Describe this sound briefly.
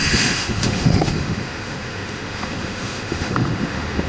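Wind on the microphone.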